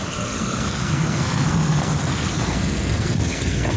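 Car tyres on a slushy, snow-covered street, a steady noise.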